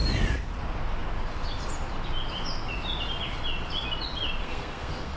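A small songbird singing a run of short, high chirping notes over faint outdoor background noise.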